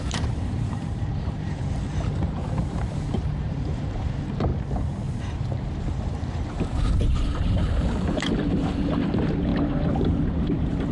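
Wind on the microphone and small waves lapping against a small fishing boat, under a low steady hum. A few sharp clicks and a dull thump about seven seconds in stand out, and the sound drops out for a moment near the end.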